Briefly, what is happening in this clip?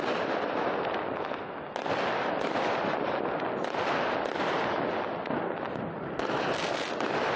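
Fireworks display.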